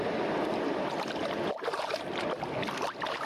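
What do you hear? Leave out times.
Waterfall rushing: a steady, loud wash of falling water.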